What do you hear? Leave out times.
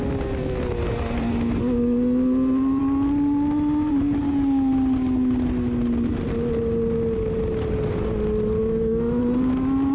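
600cc racing motorcycle engine heard from an onboard camera at speed.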